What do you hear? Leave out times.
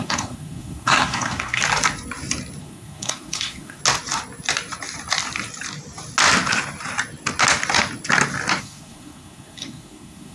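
Clear plastic wrapping crinkling in irregular bursts as a child handles and pulls at it.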